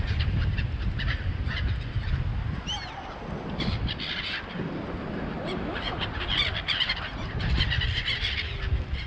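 A flock of black-headed gulls calling over the water, the calls coming thicker in the second half, with wind buffeting the microphone.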